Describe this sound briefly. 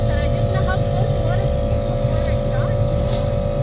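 Outboard motor driving a small aluminium boat, running steadily at speed.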